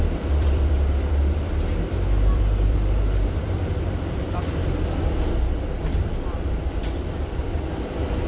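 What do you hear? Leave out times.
Double-decker bus in motion heard from the upper deck.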